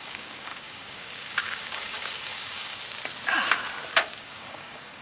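Whole goat carcass sizzling and crackling as it roasts on an iron grill over live charcoal, with scattered ticks and one sharp click a little past three and a half seconds in.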